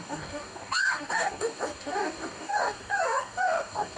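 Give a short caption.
A litter of two-and-a-half-week-old Belgian Malinois puppies whining and squeaking.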